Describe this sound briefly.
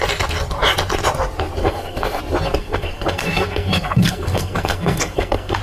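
Close-up chewing and wet mouth sounds of someone eating mutton curry and rice with his hand, with many irregular soft clicks and smacks.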